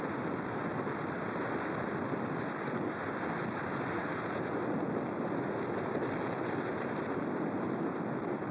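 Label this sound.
road noise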